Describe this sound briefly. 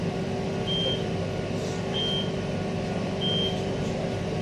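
Interior of a stationary Queensland Rail electric multiple unit: a steady electric hum from the train's equipment.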